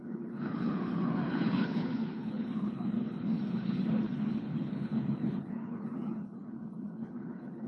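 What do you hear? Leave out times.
City traffic ambience.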